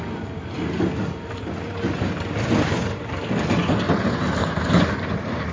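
Heavy diesel engine of a mobile crane running under load while it holds a railway coach aloft: a steady low rumble with uneven louder surges.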